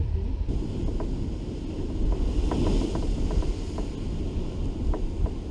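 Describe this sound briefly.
Steady low rumble of wind buffeting the microphone, together with a car's running and tyre noise on a wet, sand-covered road, with scattered clicks through it.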